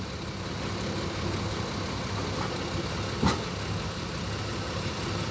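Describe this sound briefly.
Diesel engines of a Cat excavator and a dump truck running steadily while the excavator loads earth into the truck.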